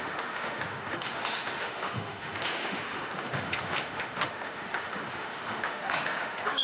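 Table tennis balls clicking off bats and tables, many short irregular clicks overlapping from several tables at once, over a steady hall background. A brief high squeak comes near the end.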